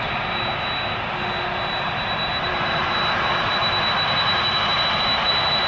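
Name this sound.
jet engine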